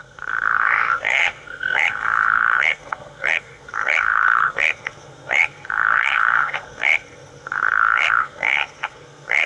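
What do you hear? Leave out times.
Frogs calling.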